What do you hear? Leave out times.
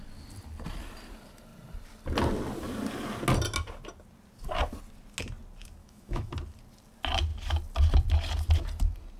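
Small craft tools and plastic marker parts being picked up and set down on a wooden tabletop: scattered clicks, light knocks and scrapes.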